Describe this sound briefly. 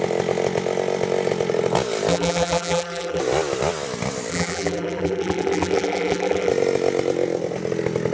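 Chainsaw cutting into the base of a large tree trunk in a felling cut. The engine runs loud under load, its pitch dipping and recovering a few times as the chain bites.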